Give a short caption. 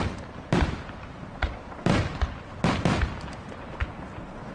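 Aerial firework shells bursting overhead in quick succession.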